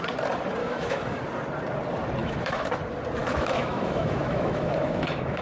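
Steady outdoor urban background noise, broken by several sharp clacks or knocks scattered through it.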